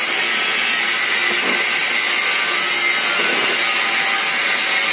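Oxy-fuel gas welding torch flame hissing steadily while it heats a small steel part red-hot for brazing.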